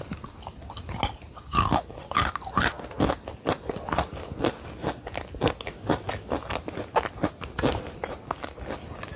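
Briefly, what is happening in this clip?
Close-miked crunching and chewing of clay: many sharp, irregular crunches as white clay pieces coated in wet grey clay are bitten and chewed.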